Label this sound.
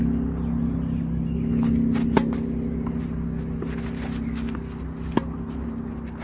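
tennis racket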